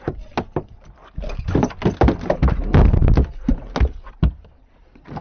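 A small hooked shark thrashing against the fiberglass side and deck of a boat, a rapid, uneven run of knocks and slaps that is loudest in the middle.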